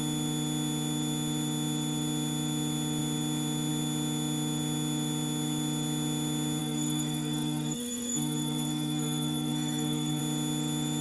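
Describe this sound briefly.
Steady drone of the Extra EA-200's engine and propeller at constant power in a climb, heard in the cockpit as an even hum of several fixed tones.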